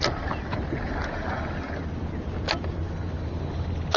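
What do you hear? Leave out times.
Sounds aboard a small fishing boat.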